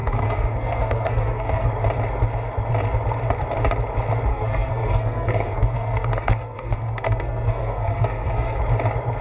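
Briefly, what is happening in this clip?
Bicycle riding along a concrete sidewalk: steady, loud rumble of the tyres rolling over the pavement, with many small knocks and rattles as it goes.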